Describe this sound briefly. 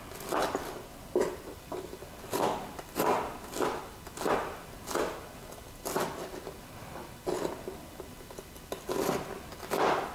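Kitchen knife slicing chicken nuggets into thin strips on a plastic cutting board.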